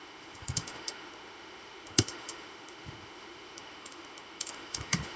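Keystrokes on a computer keyboard as a line of code is typed: a small cluster of clicks about half a second in, a sharp single click near the middle, and a few more near the end, with pauses between.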